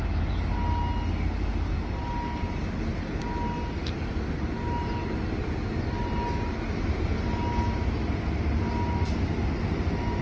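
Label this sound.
diesel locomotive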